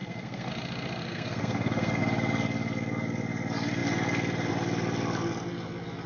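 A motor vehicle engine running at an even pitch, faint, growing louder about one and a half seconds in and dropping back near the end.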